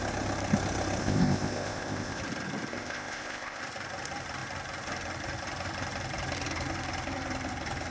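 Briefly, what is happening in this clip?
Belarus 820 tractor's four-cylinder diesel engine running steadily under load as it pulls a heavily loaded cassava trailer.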